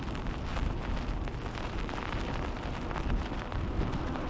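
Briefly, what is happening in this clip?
Gusty wind buffeting the microphone on a moving e-bike, with rain spattering and the hiss of tyres on a wet road.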